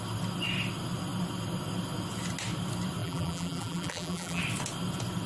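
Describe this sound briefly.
A roll of plastic cling film being handled and pulled to cover a pot: scattered sharp clicks and short crackles over a steady low hum.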